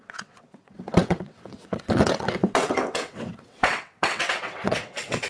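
Handling noise on the camera's built-in microphone: a dense run of knocks, rubs and scrapes as the camera is moved against clothing and the body. Loud, and it cuts off suddenly near the end.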